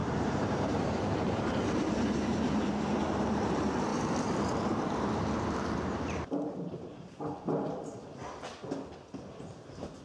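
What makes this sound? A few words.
tram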